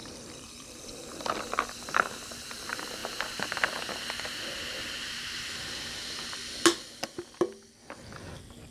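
AHA apple-ginger sparkling water poured from a can into a tumbler, the pour and fizz making a steady hiss. There are a few light clinks along the way and a sharp click about six and a half seconds in.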